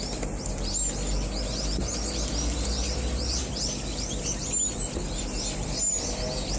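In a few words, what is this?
bird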